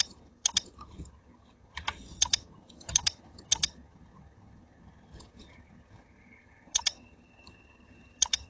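Computer mouse clicks: about eight short, sharp clicks spaced irregularly, some in quick pairs, as shapes are selected and drawn.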